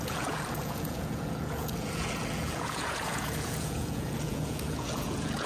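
Steady wind rumbling on the microphone, with faint scraping and ticking from a fork lifting cooked fish off a flat stone.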